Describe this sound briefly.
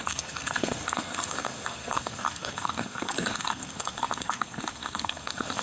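Tornjak dog chewing raw meat and bone, with irregular sharp cracks and crunches as its teeth work the bone.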